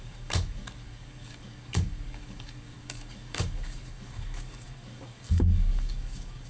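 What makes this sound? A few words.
trading cards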